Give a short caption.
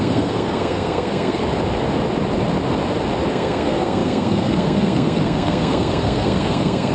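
Steady, loud rush of airflow over a hang glider's camera microphone in flight, a continuous low buffeting roar of wind noise.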